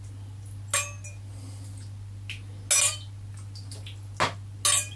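Metal spoon clinking against a small stainless steel cup, four short ringing clinks, the second one, near the middle, the loudest.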